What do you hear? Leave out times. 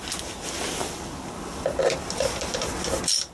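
Ratcheting screwdriver clicking as it drives screws into the sealing plate of a clutch servo housing.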